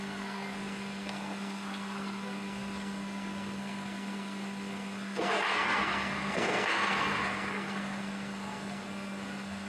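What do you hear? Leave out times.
Steady mechanical hum and whirr of a 5.5 kW submersible propeller mixer running submerged in a water tank on test.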